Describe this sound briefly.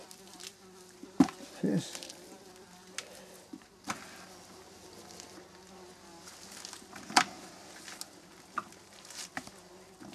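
An insect buzzing steadily and faintly, with a slightly wavering pitch. A few sharp clicks and knocks come from gloved hands working compost in a clay pot.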